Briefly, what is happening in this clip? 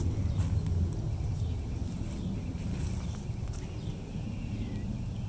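Dry grass of an empty bird's nest and bark mulch rustling and crackling in short, irregular bursts as a cat paws, bites and rolls on it. Under it runs a faint, low, steady rumble.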